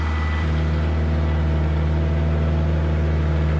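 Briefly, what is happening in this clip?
Compact tractor's diesel engine running steadily.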